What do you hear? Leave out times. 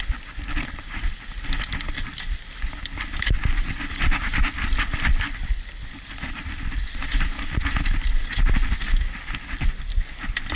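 Mountain bike rolling along a dirt trail.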